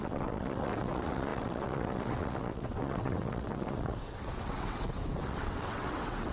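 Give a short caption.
Wind buffeting the microphone over water rushing along the hull of a Bull 7000 sailing yacht under sail in choppy sea.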